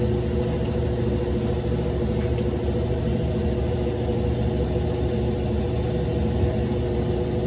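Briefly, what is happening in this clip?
Steady low mechanical hum with a few steady tones over a rumble, unchanging throughout.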